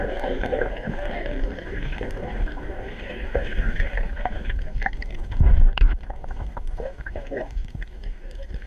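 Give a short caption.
Water sloshing and bubbling, heard muffled through a camera's waterproof housing while it is underwater.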